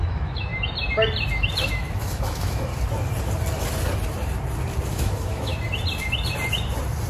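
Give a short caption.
Outdoor background: a steady low rumble.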